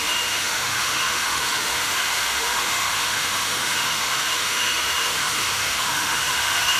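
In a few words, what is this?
hair dryer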